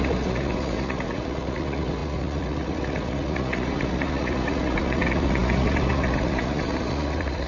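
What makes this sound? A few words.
truck engine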